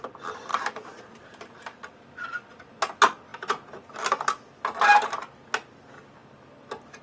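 Irregular clicks, knocks and scrapes of hard plastic against metal as a black plastic cover is worked into place inside a Dell PowerEdge R210 server's open metal chassis, a part that would not seat because it was fitted backwards. The loudest knock comes a little past two and a half seconds in, and a short rattle about four and a half seconds in.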